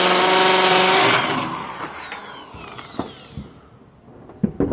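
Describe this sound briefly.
Corded electric drill running under load, drilling down into a chimney top, a steady whine that wavers slightly in pitch.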